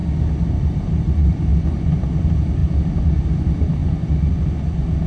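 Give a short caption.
Steady low rumble of airflow around a two-seat glider's cockpit during the landing approach and touchdown.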